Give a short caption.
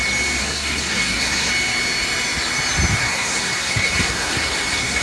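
Garbage truck running some way down the street, heard as a steady low engine rumble under outdoor street noise.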